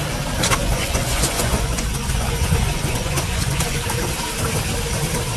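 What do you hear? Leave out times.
Steady low rumble with scattered light clicks and rustles as debris is scooped by hand from a street drain grate and dropped into a plastic bin bag.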